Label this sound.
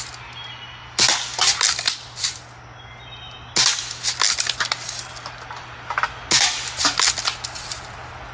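BB gun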